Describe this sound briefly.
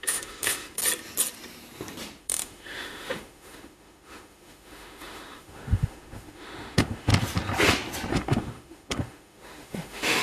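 Hand ratchet wrench clicking in quick runs, with scattered metal clinks and knocks, as bolts are worked loose inside the crankcase of a Clinton small engine.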